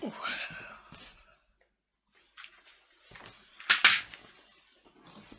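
A clear plastic box full of small tactile push-button switches being set down on a silicone bench mat. About three and a half seconds in there is a short loud rattle and knock as the box lands and the switches shift inside. Before it, a brief rustle of handling lasts about a second and a half.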